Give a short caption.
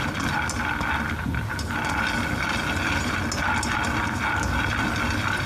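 Peanuts roasting in a wok over a gas burner, stirred with long chopsticks: the steady hiss of the gas flame, with the nuts rattling and sharp clicks now and then as the chopsticks knock the pan.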